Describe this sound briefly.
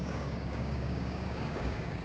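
Large farm tractor diesel engines running under load as silage is compacted on the clamp and a tipping trailer unloads grass, the engine note rising and falling.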